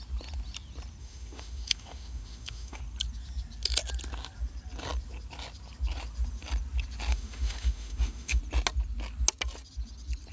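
Close-up chewing and biting of crunchy raw apple-snail salad (koi hoi cherry) and fresh vegetables: a string of short, crisp crunches and clicks, thickest in the second half.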